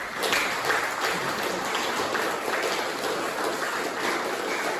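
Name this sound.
applause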